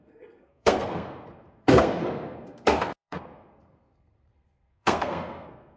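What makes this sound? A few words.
pistol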